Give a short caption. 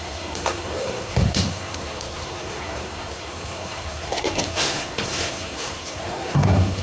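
Wooden spoon stirring thick grated-carrot halwa in a nonstick wok.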